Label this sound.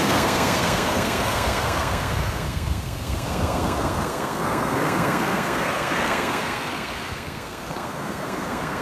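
ocean waves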